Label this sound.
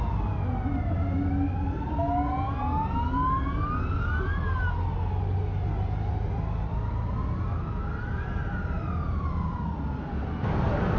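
police siren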